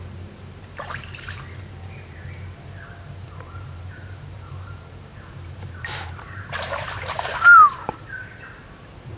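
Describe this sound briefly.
Rural outdoor ambience: birds chirping on and off over a steady, evenly pulsing high insect trill.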